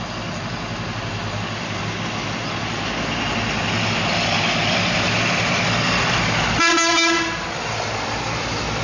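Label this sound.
truck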